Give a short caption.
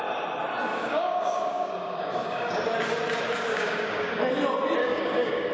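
Basketball bouncing on a gym floor, about six separate echoing thuds.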